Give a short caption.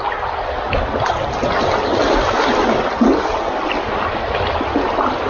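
River water rushing and rippling around an inflatable boat drifting downstream, with a few light knocks.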